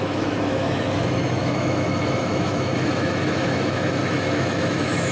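CNC lathe turning a brass bar under coolant spray: steady machining and spindle noise with a thin whine that climbs a little about a second in. Near the end, a high whine falls steeply in pitch.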